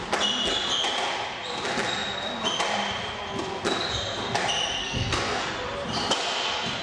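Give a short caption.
Squash rally.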